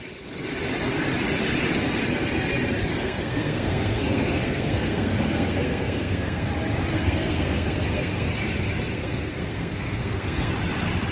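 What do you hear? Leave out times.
EP3D electric multiple unit approaching and running in close alongside.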